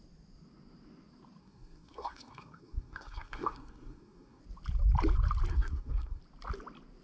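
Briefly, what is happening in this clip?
Small water sounds, trickling and sloshing, with a few short splashy bursts, over a steady high-pitched trill of night insects.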